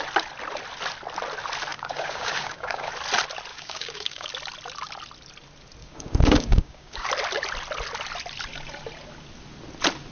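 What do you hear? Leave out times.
Chunks of raw stingray meat being washed by hand in a pot of water: water sloshing, splashing and dripping as the pieces are stirred and lifted out onto a metal plate, with irregular small splashes and clicks.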